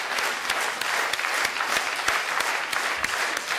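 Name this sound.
audience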